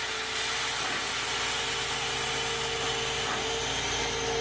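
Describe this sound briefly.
Truck-mounted borewell drilling rig running steadily while it drills, its engine holding a constant pitch.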